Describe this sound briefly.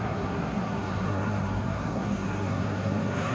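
The four-cylinder turbo diesel of a 2006 John Deere 5425 tractor, running steadily as the tractor is driven.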